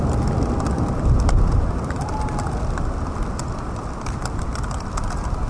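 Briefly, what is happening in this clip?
Steady rain.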